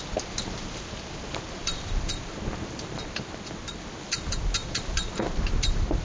180219 Flag flapping in wind, noisy BAHAMAS
Flag on pole flapping in the wind. Bahamas. Rode NT2
flag, flapping, wind